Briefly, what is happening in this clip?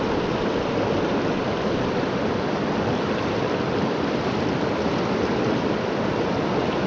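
Mountain river rushing over rocks in shallow rapids: a steady, unbroken water noise.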